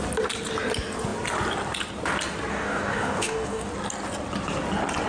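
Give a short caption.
Close-miked eating: crunching and chewing of crisp puchka, hollow fried puri shells, as a run of many short sharp crackles.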